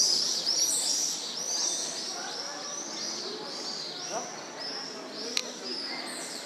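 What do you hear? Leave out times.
A flock of small birds chirping busily and without pause, in a dense chorus of high, quick chirps, with a murmur of voices underneath.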